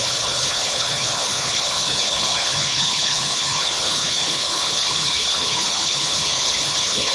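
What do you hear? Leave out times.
A large vertical band saw ripping a wooden log lengthwise: a steady high whine over a hiss.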